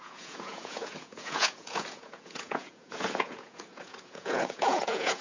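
Rustling, crinkling and scraping as a large spiral notebook is pushed into a packed fabric weekender bag among binders and papers, with a sharp tap near the end.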